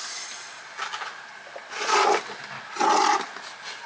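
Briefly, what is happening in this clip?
Engine parts and hand tools being handled, with a few clicks and knocks.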